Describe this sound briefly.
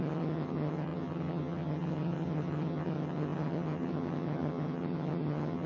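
Steady rushing station-platform noise with a low steady hum, with a Kintetsu train standing at the platform.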